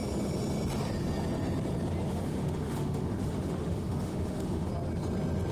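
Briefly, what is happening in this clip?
Cabin noise of an Embraer ERJ-145 on landing approach: a steady rush of airflow with the whine of its rear-mounted Rolls-Royce AE 3007 turbofans, the whine sliding slightly lower as thrust comes back.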